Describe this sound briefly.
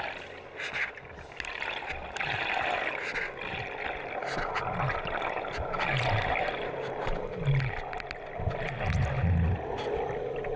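Water gurgling and rushing against an underwater GoPro camera's housing.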